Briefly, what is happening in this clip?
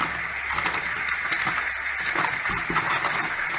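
Chicken frying in hot oil: a steady sizzle with many small scattered pops and crackles.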